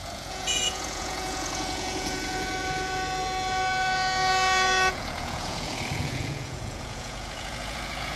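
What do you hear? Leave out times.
Belarus (MTZ) diesel tractors driving past one after another, their engine noise swelling as each comes close.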